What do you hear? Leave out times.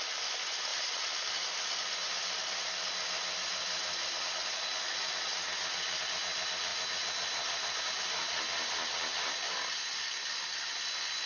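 Two 12-volt cordless ratchets, a Makita CXT and a Milwaukee M12 Fuel extended, running together, their motors whining steadily as they spin nuts along threaded rod.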